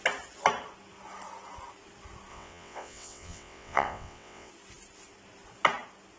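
Hand kneading a raw minced-beef kebab mixture in a glass bowl: a soft rustle of the mince and four sharp clinks of the glass bowl as it is worked, the loudest about half a second in and near the end.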